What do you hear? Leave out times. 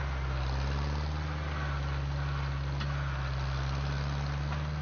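John Deere 1010 crawler bulldozer's carbureted engine running steadily while pushing dirt and concrete rubble, its note dipping several times as it lugs down under load and recovers, with a few knocks from the rubble. The engine is running poorly, which the owner blames on dirt in the carburetor.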